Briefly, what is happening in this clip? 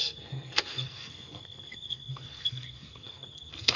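Bamboo leaves and thin stems rustling and crackling, with scattered sharp snaps and clicks, as someone pushes through a bamboo clump.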